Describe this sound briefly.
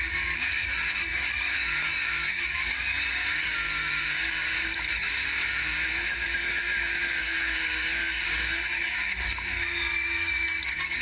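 Off-road race buggy engine running hard, its revs rising and falling again and again through shifts and corners, with a steady rush of wind and dirt-road noise.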